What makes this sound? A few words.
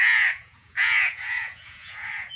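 crow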